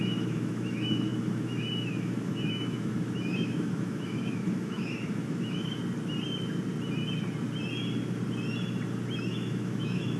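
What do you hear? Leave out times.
Osprey calling.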